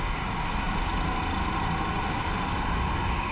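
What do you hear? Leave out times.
A racing go-kart heard from on board, driven at race pace: a steady whine that rises and falls slowly in pitch with speed through the corners, over a constant low rumble.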